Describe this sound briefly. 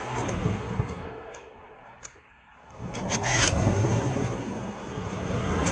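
Metal clinks and taps as a motorcycle front disc-brake caliper and its bolts are handled and fitted back over the brake disc.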